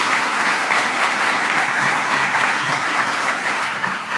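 Audience applauding a speaker's introduction, a steady round of clapping that dies away near the end.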